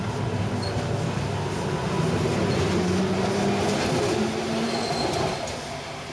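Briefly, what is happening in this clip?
Bombardier Variotram light rail tram standing with a steady electrical hum.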